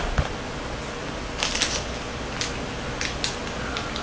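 A knock as a cardboard box is set down on a table, then a small plastic KitKat wrapper being torn open and crinkled by hand, in a few short scattered rustles.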